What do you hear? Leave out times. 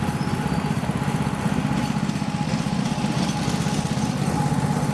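Go-kart engines running with a steady small-engine drone.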